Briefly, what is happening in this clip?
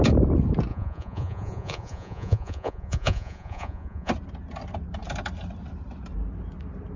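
Idling engine heard from inside a 2001 Ford Expedition's cabin as a steady low rumble.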